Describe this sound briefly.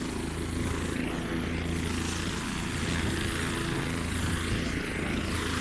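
Helicopter turbine engine and rotor running, a loud steady whine and hum with a constant low throb.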